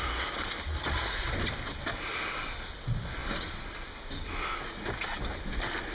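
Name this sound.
knocks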